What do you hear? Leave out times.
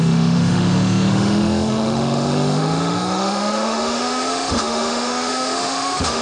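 Aprilia RSV4's V4 engine through a Termignoni exhaust, heard from on board, pulling hard through the gears: the revs climb.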